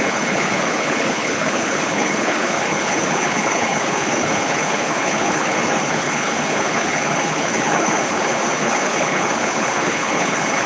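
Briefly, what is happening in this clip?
Twin-screw snack extruder line running steadily.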